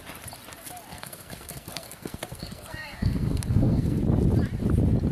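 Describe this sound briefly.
A horse galloping on a dirt arena during a barrel racing run.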